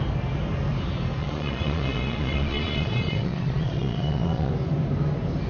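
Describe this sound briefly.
A steady low mechanical hum with a rumbling haze beneath it, unchanging in level throughout.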